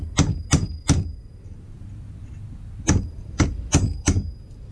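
Hammer blows on a metal pipe, driving a new tapered roller bearing onto a Subaru STI Torsen limited-slip diff centre. There are two runs of four sharp strikes, about three a second: one at the start and one about three seconds in. A thin high ring lingers after each run.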